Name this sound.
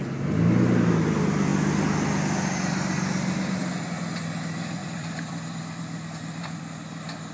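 car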